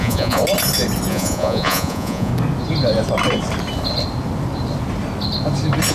07.05.2009 das Restaurant auf dem Petersberg schliesst, letzte Gäste. Im Hintergrund ist das Rauschen der 200m unterhalb gelegenen Stadt Königswinter zu hören.
Große Bedeutung für die deutsche Nachkriegsgeschichte erlangte der Berg als Sitz der Alliierten Hohen Kommission, die sich aus den höchsten Vertretern der Siegermächte in Deutschland nach dem Zweiten Weltkrieg zusammensetzte und von 1949 bis 1955 bestand.
Restaurant Petersberg, closing time, last guests talking, background noise of city Königswinter 200m below. After World War II the Hotel Petersberg became the seat of the Allied High Commission for Germany. The Occupation Statute was issued here on September 21, 1949. Several weeks later, November 22, 1949, the Petersberg Agreement was signed between Chancellor Adenauer and the Western Allies. The Allied High Commission resided on the Petersberg until 1955, when West Germany gained its sovereignty.
Königswinter, Germany